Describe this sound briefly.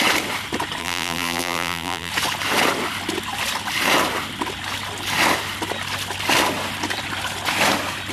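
A plastic bucket repeatedly scoops and flings muddy water out of a shallow channel as it is bailed by hand.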